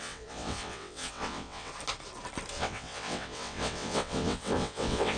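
Crinkling and rustling of a rolled diamond painting canvas being handled and rolled back the other way by hand: a run of small, irregular crackles and taps.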